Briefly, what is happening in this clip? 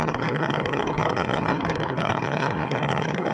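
Steady drone of airflow and engines inside the boom operator's pod of a KC-135 Stratotanker in flight, a constant rushing noise with a faint steady hum in it.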